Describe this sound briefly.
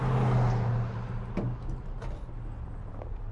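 A car passing on the road.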